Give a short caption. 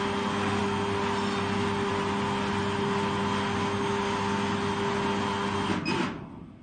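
Laser engraving machine running with a steady electrical hum and whir.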